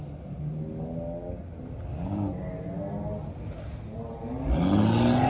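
BMW 1 Series hatchback's engine running as the car pulls away slowly, with two short revs climbing in pitch and then a louder rev rising near the end, opened by a low thump.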